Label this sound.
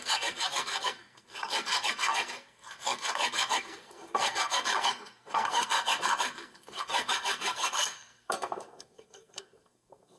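file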